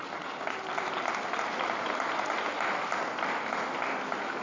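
Crowd applauding, a steady patter of hand claps with individual sharp claps standing out.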